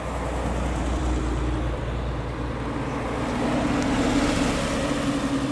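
Two Porsche 911s with flat-six engines drive past at low speed one after the other: a 993-generation car first, then a 997-generation car that is loudest as it passes close about three and a half to four and a half seconds in and then pulls away.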